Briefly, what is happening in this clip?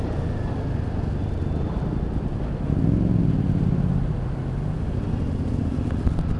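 Motorcycle engine under way, its pitch rising and falling as the rider opens and closes the throttle, over a steady low rumble.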